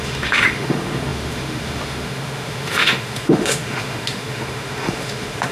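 A man drinking ginger ale from a can, with a few faint gulps and swallows. There are short, sharp mouth sounds about half a second in and again around two and a half to three and a half seconds in.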